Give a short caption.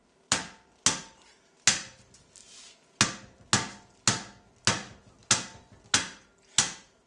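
Hand hammer striking a red-hot steel eye on a cone mandrel in the anvil's hardy hole, stretching the ring open.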